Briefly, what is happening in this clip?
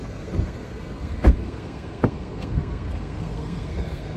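Steady rushing of a fast, churning mountain river, broken by a few sharp knocks and clicks from car doors being handled.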